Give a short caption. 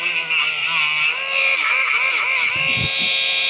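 Rotary nail grinder with a sanding band buzzing against a dog's toenail, its pitch dipping and recovering again and again as it is pressed onto the nail and eased off.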